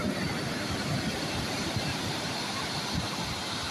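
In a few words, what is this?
sea waves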